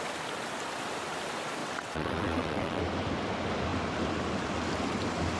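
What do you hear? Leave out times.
Small rocky mountain stream rushing and tumbling over boulders and little cascades, a steady full rush of water.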